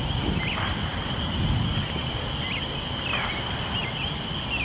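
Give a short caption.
Outdoor evening ambience: a steady high-pitched chorus of calling animals.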